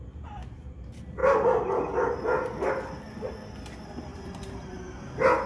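A dog barking: a run of about five barks starting nearly one and a half seconds in, then two more near the end.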